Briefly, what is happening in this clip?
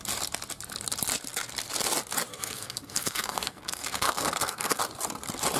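Foil wrapper of a trading-card pack being torn open and crinkled.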